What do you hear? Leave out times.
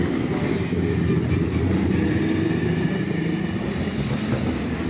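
Supercars V8 race cars running at low speed along pit lane, their engines rumbling.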